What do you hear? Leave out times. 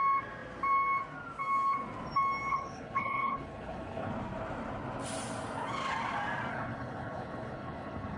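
Caterpillar 621F wheel tractor-scraper's diesel engine running as the machine reverses.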